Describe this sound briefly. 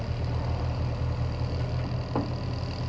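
Yanmar mini excavator's diesel engine running steadily while it drives up the ramps onto a trailer deck.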